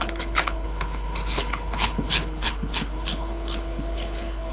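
Threaded cap of an aluminium flashlight being screwed back onto the body to close the battery tube, the threads giving a run of light clicks and scrapes, about three a second in the middle.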